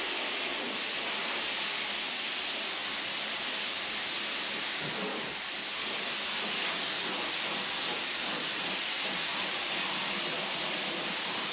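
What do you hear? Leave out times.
Low, steady road rumble of a vehicle driving.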